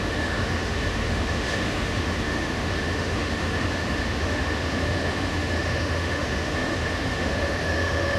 Soundscapes > Urban
A nearly empty parking garage. A couple of vehicles pass by and exit, but in between it is fairly quiet with some water sounds from pipes and such.
underground, vehicles, echo, cars, urban, city, field-recording, cement